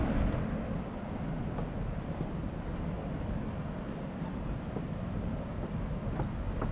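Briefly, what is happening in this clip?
Steady rushing noise, heaviest in the low end, from wind buffeting the camera microphone, with a few light knocks of footsteps on a wooden boardwalk.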